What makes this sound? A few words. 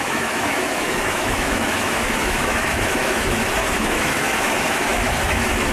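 stream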